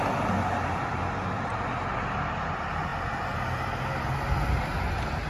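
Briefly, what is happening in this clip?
Road traffic noise from a vehicle on a near-empty city road.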